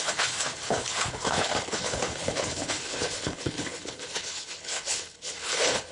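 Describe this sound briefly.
Clear plastic sleeve and protective film of a diamond-painting canvas crinkling and rustling as the canvas is handled, with irregular crackles throughout.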